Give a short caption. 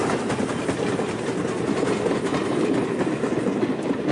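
ALCO 2-8-0 steam locomotive 60 passing close by under power.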